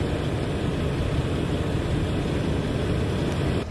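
Steady rumble of a freight train rolling past, with a continuous low drone underneath. The sound cuts out for a moment near the end, then carries on.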